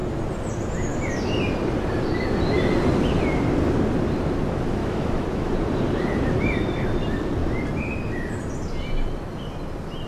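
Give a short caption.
Small birds singing and chirping in short scattered phrases.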